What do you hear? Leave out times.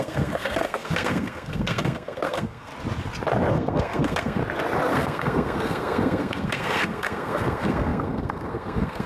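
Skateboard wheels rolling over concrete, with many sharp clacks and knocks of the board hitting the ground.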